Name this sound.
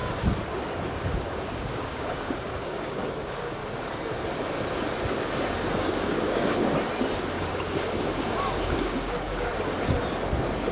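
wind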